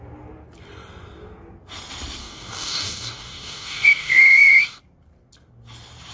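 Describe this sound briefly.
A man breathing out in several breathy, hissing sighs over his outstretched tongue, practising a whistle without fingers.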